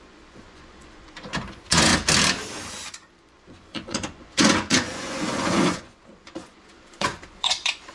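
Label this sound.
cordless drill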